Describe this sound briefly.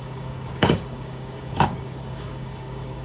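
Three sharp knocks of cookware being handled at the stove while grease is wiped up.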